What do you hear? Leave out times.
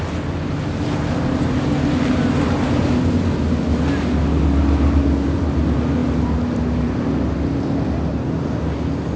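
Motor cruiser engines running at full speed past, over the rush of the hull and spray through the water.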